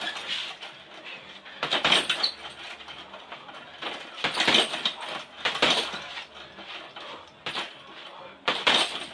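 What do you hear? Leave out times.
Boxing gloves punching a hanging heavy bag in flurries of quick, hard blows with short pauses between, the bag's hanging chain clinking with the hits.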